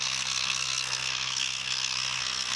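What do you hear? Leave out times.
Vintage farm tractor engine working under heavy load as it pulls a weight-transfer sled.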